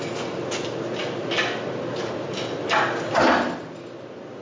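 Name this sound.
tools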